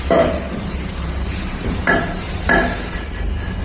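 Three short metallic clinks, each with a brief ring: one just after the start, then two more close together past the middle, as metal bed-frame fittings are handled during assembly.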